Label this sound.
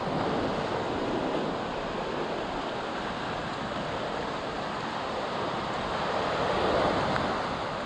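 ocean waves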